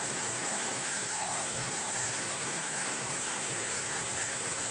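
Crowd of hockey spectators applauding, a dense, steady clapping.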